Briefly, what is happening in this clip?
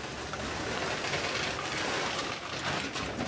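Dry dog kibble pouring from a bag into a plastic storage bin.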